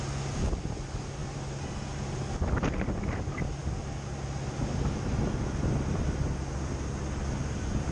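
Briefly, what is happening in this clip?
River ferry's engine running with a steady hum while wind buffets the deck-mounted microphone.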